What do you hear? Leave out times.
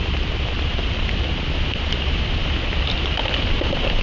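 Light rain falling on forest leaves and the trail: a steady, even patter.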